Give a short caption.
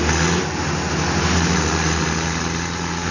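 Diesel tractor engines droning steadily under heavy load as two tractors push bumper to bumper, one of them a Mahindra Arjun stuck in mud; the two are evenly matched and neither gives way.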